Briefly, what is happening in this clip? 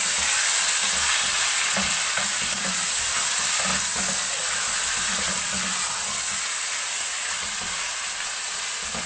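Garlic paste frying in oil in an aluminium pot: a soft sizzle with the spoon tapping and scraping against the metal.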